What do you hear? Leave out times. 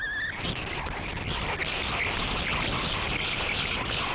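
Wind buffeting the microphone of a handheld camera on a moving electric bicycle, a loud rough rushing.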